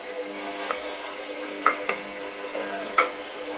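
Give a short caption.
Hoover washing machine's drum motor starting up a wash tumble with a steady hum, the load of clothes turning in the drum.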